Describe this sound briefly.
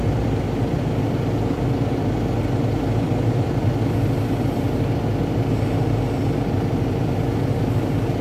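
Steady low mechanical hum.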